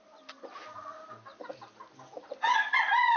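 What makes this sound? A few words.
chicken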